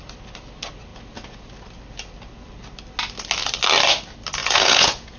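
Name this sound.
rustling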